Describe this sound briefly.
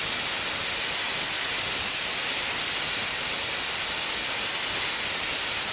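Steam blowing off from the top of JA 1250 Dianna's locomotive boiler under full pressure, the safety valves lifting.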